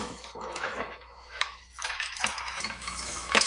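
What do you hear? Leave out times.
Stainless-steel cable spool of a TP7-D gauging thermometer being turned by hand to unwind the probe cable: irregular metallic clicks, rattles and knocks, with a few sharper strikes.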